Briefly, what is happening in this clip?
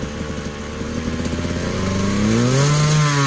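Two-stroke dirt bike engine idling and being revved over and over, its pitch rising and falling with each throttle blip.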